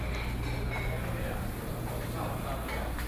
Taipei, Taiwan - in the market
31 October, 19:26